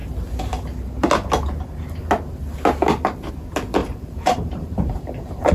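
Light clicks and taps, a handful at irregular intervals, from small objects handled on a wooden table, over a faint low hum.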